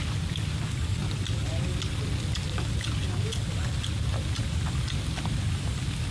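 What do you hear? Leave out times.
Close-up chewing of grilled beef tongue.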